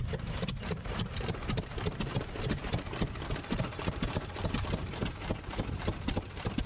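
Several antique flywheel stationary gas engines ('putt-putt' engines) running together, their exhausts popping in a quick, irregular stream over a low rumble.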